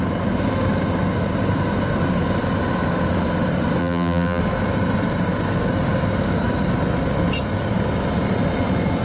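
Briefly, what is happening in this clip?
Kubota DC-93 combine harvester's diesel engine running at a steady pitch as the machine travels along the road on its rubber tracks.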